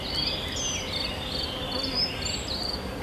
Buchenberg, Deutschland - Morgenstimmung, Waldlichtung
Gesumme, Vögel, tropfender Brunnen, Linienflugzeug, I.H. Gebimmel von Kuhglocken.